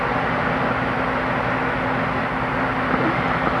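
Steady background hiss with a constant low hum, unchanging throughout, with no distinct event.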